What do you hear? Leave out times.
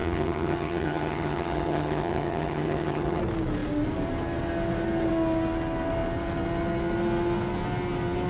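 Dirt-track race car's engine at racing speed, heard from inside the cockpit.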